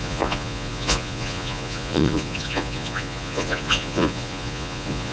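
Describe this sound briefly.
Crackle and hiss of an old film soundtrack.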